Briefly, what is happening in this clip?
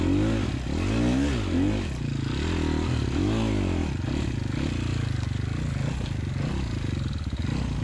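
Engine of a 250 cc enduro dirt bike, heard from on board, revving up and falling back again and again as it is ridden over rough trail ground.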